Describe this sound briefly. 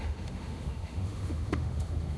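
Indistinct background chatter of a busy outdoor market crowd over a steady low rumble.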